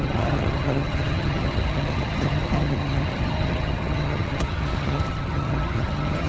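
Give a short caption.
Factory machinery running.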